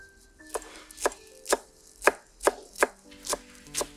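Chef's knife chopping fresh parsley on an end-grain wooden cutting board: sharp knocks of the blade on the wood, about two a second, starting under a second in.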